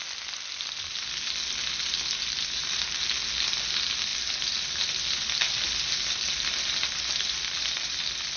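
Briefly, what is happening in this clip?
Beef large intestines (daechang) and potato slices frying in their own rendered fat in a black grill pan, with a steady sizzle full of fine crackles and spatters.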